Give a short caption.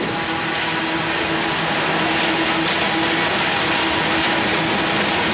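Union Pacific loaded coal train rolling past: a steady rumble of steel wheels on rail from the passing coal cars.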